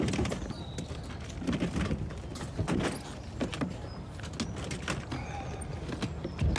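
Plastic storage crates being shifted and lifted out of a car boot: scattered knocks and clatters, the loudest about two and a half seconds in, with a heavy thump near the end.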